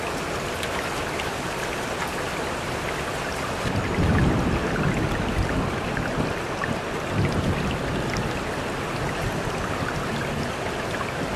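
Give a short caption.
Steady rain mixed with running water.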